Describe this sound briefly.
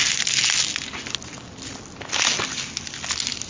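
Ice cracking slowly: irregular clusters of crackles and sharp snaps with short quieter gaps between.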